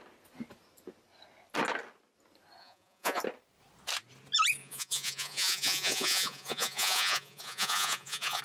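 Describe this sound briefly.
Cardboard toy box and packaging being handled and shoved: irregular rustling, scraping and sharp knocks.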